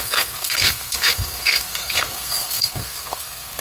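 A hand-twisted pepper grinder cracking peppercorns: a run of dry, irregular crackling clicks that thins out and goes quiet near the end.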